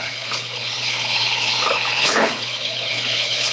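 Leaves and branches rustling as a man pushes through dense jungle undergrowth, with a couple of sharper snaps, one at the very start and one late on, over a steady low hum.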